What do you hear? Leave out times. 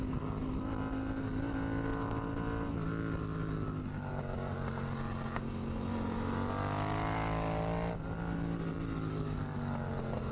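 Yamaha FZ-07's parallel-twin engine heard from the rider's seat, its revs rising and falling several times as the bike is ridden hard through bends, over a steady rush of wind.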